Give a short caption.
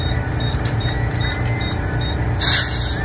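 Gas-station air compressor running steadily while a car tyre is inflated through a coiled hose.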